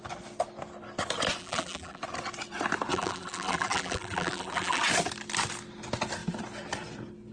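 A cardboard 2022 Bowman baseball card box being torn open by hand: a sharp tearing snap about one and a half seconds in, then crinkling and rustling of cardboard and packaging as the contents are pulled out, thinning out near the end.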